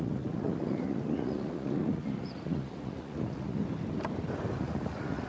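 Wind buffeting a camcorder's built-in microphone high on an open tower: a steady low rush, with a single click a little after three and a half seconds in.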